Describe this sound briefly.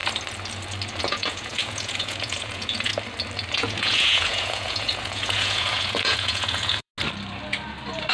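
Egg frying in hot oil in a stainless steel pan: a steady sizzle with many small crackles and pops.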